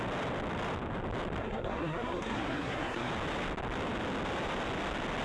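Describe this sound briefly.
Steady wind rushing over the microphone of a camera riding on a mountain bike during a downhill run, loud and unbroken.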